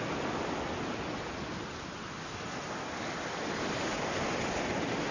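Steady rushing noise of surf and wind on a sandy beach, swelling slightly about halfway through.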